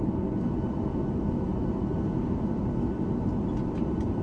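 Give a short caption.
Steady hum and rumble inside the cabin of a Boeing 737-900ER on the ground, with a few faint steady high tones over it.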